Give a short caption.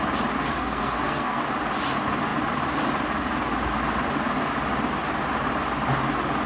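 Steady background noise: an even hiss with a faint low hum.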